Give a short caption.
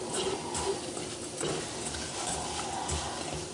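Wooden spatula stirring sugar-crusted almonds and hazelnuts in a stainless steel saucepan: the nuts rattle and scrape against the pan as the dry, sandy sugar coating is worked over the heat to melt it again into caramel.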